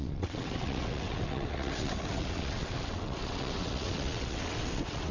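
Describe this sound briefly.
Wind rushing over the microphone of a snowboarder's body-mounted camera while riding down the slope, mixed with the steady hiss and scrape of the snowboard's base and edges on the snow.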